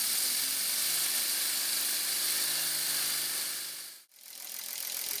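Prototype six-cylinder radial compressed-air motor running on an air line: a loud, steady hiss of air with a steady hum beneath it. It cuts off suddenly about three and a half seconds in, and a quieter steady running sound follows.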